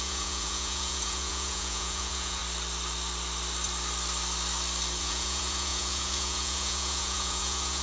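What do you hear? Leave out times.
Vibratory bowl feeder running: a steady low hum from its vibrating drive, with an even high rattle of small tubes shaking along the bowl's spiral track.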